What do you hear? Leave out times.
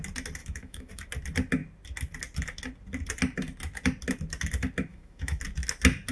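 Typing on a Reccazr mechanical keyboard.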